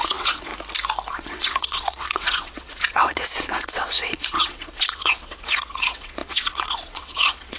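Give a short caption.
Close-miked gum chewing.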